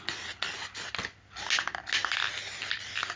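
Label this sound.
spray can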